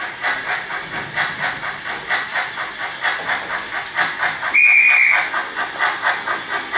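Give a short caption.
Steam locomotive chuffing in a steady rhythm.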